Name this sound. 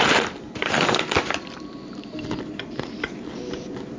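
snack bag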